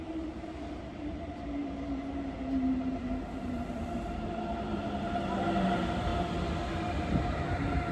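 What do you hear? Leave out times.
ICE high-speed train heard from inside the carriage: a steady running rumble with an electric whine that falls slowly in pitch as the train slows, typical of an approach to a station.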